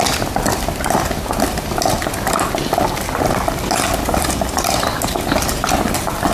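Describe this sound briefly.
Footsteps of several monks walking in sandals over gravel and stone paving.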